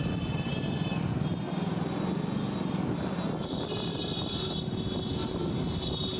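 Town street traffic heard from a moving vehicle: a steady rumble of engines and road noise, with high steady tones coming and going.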